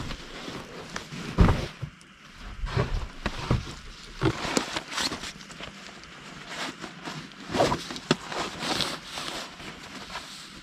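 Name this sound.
car, handling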